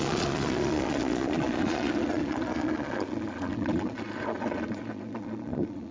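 A 2019 Mercedes-Benz G-Class V8 passing close and driving away over loose stones: steady engine note with tyres crunching and small stones clicking and popping under them, fading as it pulls away.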